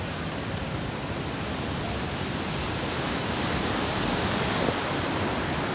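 Ocean surf breaking, the whitewater of the broken wave rushing and hissing as a steady, loud wash that swells gradually through the middle.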